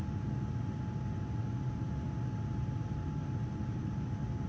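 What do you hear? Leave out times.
Steady in-flight cabin noise of a Boeing 787-9 heard from a window seat: a loud, even, deep rumble of its GEnx engines and airflow.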